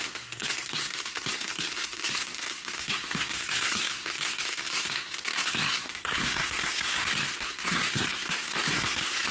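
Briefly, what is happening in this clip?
World Class Fireworks Motor Mouth, a 96-shot 200-gram fireworks cake, firing shot after shot in rapid succession over a dense, continuous crackle.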